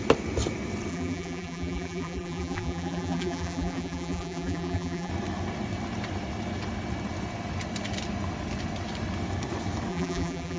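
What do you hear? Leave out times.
Steady sizzle of batter-coated fish pakora frying in hot oil, with a few sharp clicks.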